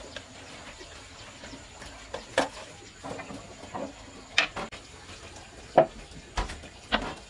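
A few light, irregular wooden knocks and clatters as thin wooden strips are picked up and laid on a planed wooden slab and bench.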